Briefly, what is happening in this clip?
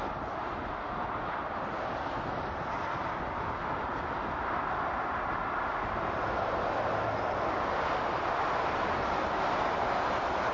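Heavy motorway traffic, lorries and cars passing below, giving a steady rush of tyre and engine noise that swells a little as nearer vehicles go by.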